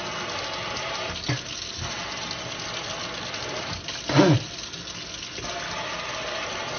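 Kitchen tap running steadily into a stainless steel sink. A brief pitched sound that rises and falls cuts in about four seconds in.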